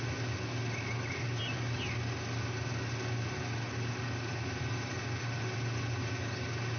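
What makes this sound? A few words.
toy motor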